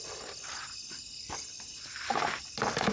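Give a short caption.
Crickets chirping steadily in the night, with scattered clicks and scuffs.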